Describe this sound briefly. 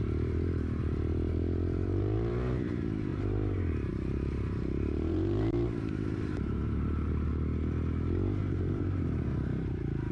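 SSR 110 pit bike being ridden, its small single-cylinder four-stroke engine running at a steady note.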